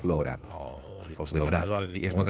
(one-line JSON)
{"title": "Pag, Croatia, Karneval Announcing - Radio Pag Archive", "date": "1998-02-21 10:30:00", "latitude": "44.45", "longitude": "15.05", "altitude": "3", "timezone": "Europe/Zagreb"}